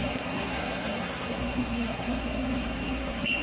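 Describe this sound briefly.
A caged crested songbird, a Cang Jambul, gives short bright chirping phrases.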